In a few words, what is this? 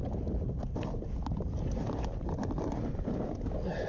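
wind noise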